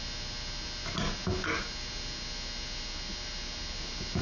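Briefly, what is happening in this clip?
Small hand carving tool cutting and scraping wood in a rifle stock's patchbox inlet, short clicks and scrapes in three bunches.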